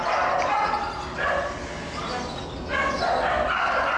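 A caged dog barking repeatedly, in about five loud outbursts.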